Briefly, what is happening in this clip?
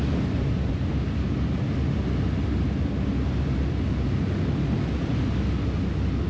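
Ferry under way at speed: the steady drone of its engines mixed with the rush of the churning wake, one constant loud noise without breaks.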